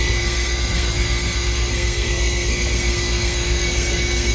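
A steady low hum with an even hiss over it, unchanging throughout, with no distinct sounds standing out.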